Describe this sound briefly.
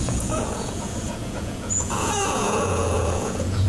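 Dog whining for food: a wavering whine.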